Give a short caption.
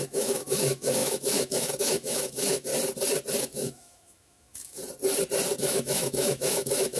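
Silky Gomtaro hand saw cutting through a fallen log in quick, even back-and-forth strokes.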